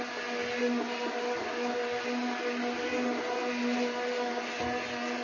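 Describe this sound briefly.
Hand-held immersion blender running in a pot of fish soup, puréeing it. Its motor holds a steady pitch.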